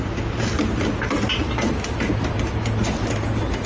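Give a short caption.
Light clicks and taps as a gear motor and its drive belt are handled and fitted.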